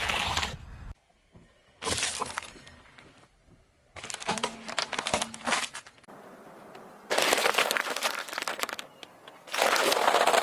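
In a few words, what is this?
car tyre crushing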